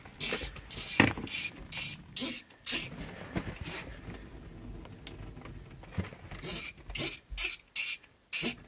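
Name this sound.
fishing line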